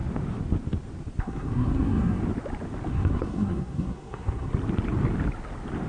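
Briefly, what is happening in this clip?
Wind rumbling on the microphone, with light splashing from a kayak paddle sweeping through calm water.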